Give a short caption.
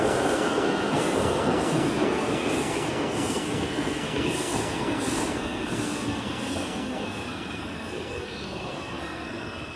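An R142 New York City Subway train pulls into the station. Its rumble builds as it comes out of the tunnel, and the wheels click rapidly over rail joints through the loudest part. Falling motor and brake whines follow as it slows.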